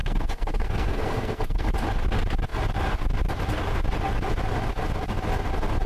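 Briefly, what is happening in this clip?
Diesel freight locomotive running at speed, heard from inside the cab: a steady low engine and wheel-on-rail rumble with a thin steady whine above it and occasional faint clicks.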